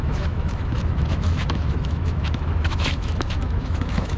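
Players' footsteps and a basketball bouncing on an outdoor asphalt court: scattered irregular knocks and scuffs over a steady low rumble.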